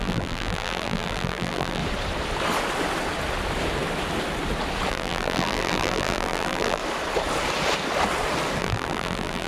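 Sea waves washing and breaking over shoreline rocks, a steady rushing of surf, with wind buffeting the microphone.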